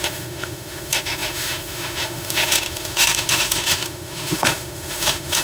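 Hands sorting a bundle of thin model wiring on a plastic panel: faint rustling and light ticks of wire and small plastic connectors, with one sharper click a little under four and a half seconds in.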